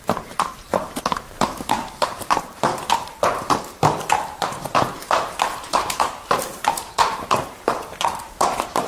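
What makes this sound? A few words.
horse hooves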